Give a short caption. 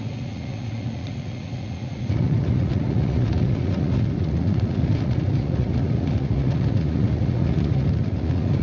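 Jet airliner engines heard from inside the cabin: a steady low rumble with a faint high whine.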